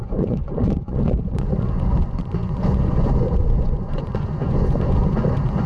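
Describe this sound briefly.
Tornado wind roaring deep and steady over a ground-level tornado probe's microphone as debris blows past.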